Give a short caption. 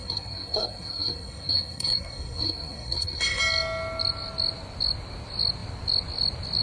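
Crickets chirping in a steady, evenly pulsing high trill.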